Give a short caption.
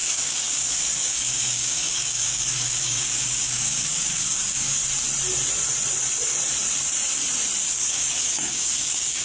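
Pork belly sizzling steadily on an electric grill, an even high-pitched hiss, broken by two short clicks.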